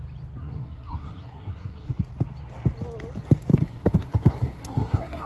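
Hoofbeats of a thoroughbred horse cantering on a sand arena. The strikes are sparse at first, then grow louder and closer together as the horse comes nearer, loudest in the second half.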